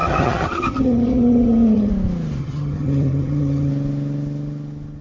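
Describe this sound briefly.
Nissan 370Z's 3.7-litre V6 running under load.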